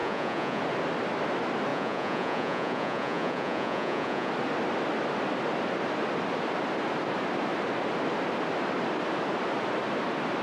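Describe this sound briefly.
Steady hiss of an FM radio receiver with its squelch open on the ISS downlink frequency, 145.800 MHz, with no SSTV tones coming through: only noise is being received.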